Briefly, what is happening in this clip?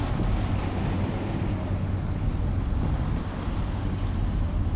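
Steady wind rushing over a microphone, with a low, continuous rumble and hum underneath.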